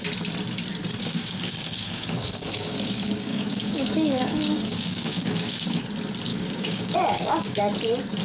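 Kitchen tap running steadily into a stainless steel sink, the water splashing over a potato being rinsed by hand under the stream.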